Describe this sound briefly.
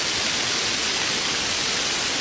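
Heavy rain falling in a steady, unbroken downpour.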